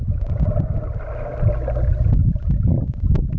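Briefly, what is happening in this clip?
Underwater pool sound picked up by a submerged camera: muffled swirling and bubbling of water stirred by swimmers, with scattered knocks and a steady hum under it.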